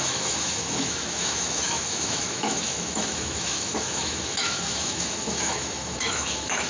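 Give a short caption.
Onions and chopped tomatoes sizzling in oil in a stainless steel kadai while a steel spoon stirs them, with sharp scrapes and clinks of the spoon against the pan.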